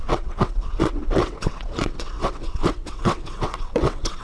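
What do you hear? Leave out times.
Biting and chewing a frozen pink buckwheat ice cake.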